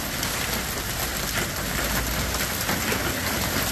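Steady rain falling on pavement and parked cars: an even hiss with many small drop impacts.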